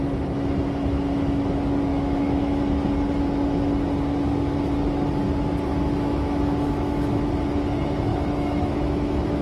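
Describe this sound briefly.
JR East E235-1000 series electric train running, heard from inside the passenger car: steady rail and running noise with a traction-motor whine that climbs slowly in pitch as the train gathers speed.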